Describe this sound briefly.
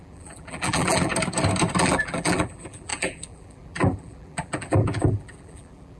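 Irregular wooden clicks and taps as a thin metal tool works in among the wooden slats of a roll-top desk's tambour.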